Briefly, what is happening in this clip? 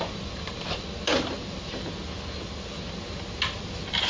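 A few knocks and clicks from RC car parts being handled and set down on a work surface.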